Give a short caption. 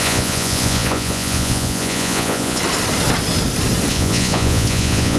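Brighton Terrier 0-6-0 tank steam locomotive no. 32678 working a train, heard from the carriage just behind it: a steady hiss of steam and exhaust over running rail noise.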